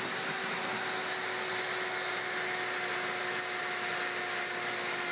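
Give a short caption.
Street-ported Mazda 13B rotary engine with a Weber IDA carburettor running at a steady raised speed on its first start-up, kept rich by hand since it has no choke.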